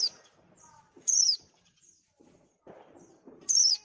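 Caged white-eye (pleci) giving three short, high calls, each falling in pitch, with lower rustling between them. These are the calls of a female in breeding condition (birahi) calling for males.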